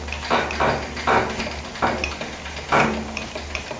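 Metal lathe carriage being cranked along the bed by its apron handwheel, the rack-and-pinion gearing giving a series of short metallic strokes about every half second, the loudest about two and a half seconds in. A low steady hum runs underneath.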